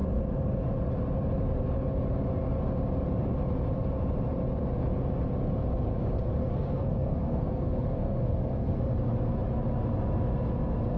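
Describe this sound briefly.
ATV running at a steady road speed: a constant engine drone with a held, even tone, with no revving or gear changes.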